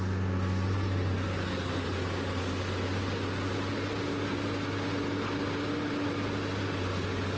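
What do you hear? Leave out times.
Excavator's heavy diesel engine running steadily at working speed.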